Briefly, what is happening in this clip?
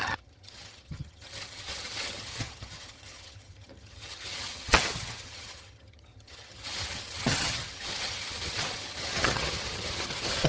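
Black plastic garbage bag crinkling and rustling as it is handled and carried.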